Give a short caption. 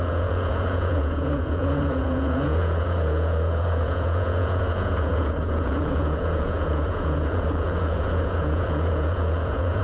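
Dirt-track race car engine running hard under racing load, heard from inside the open cockpit, loud and steady with a few brief dips in its note.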